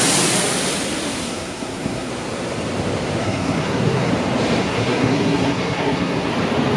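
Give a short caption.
Jet airliner engines running loud.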